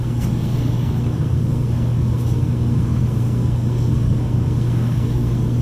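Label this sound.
machine hum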